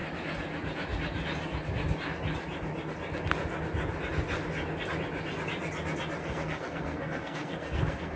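Siberian husky panting quickly and steadily, cooling itself in the heat. A single sharp click comes about three seconds in.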